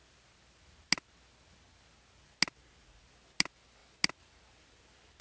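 Five sharp computer mouse clicks at uneven intervals, each a quick double tick of the button going down and coming up.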